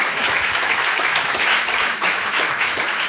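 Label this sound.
applause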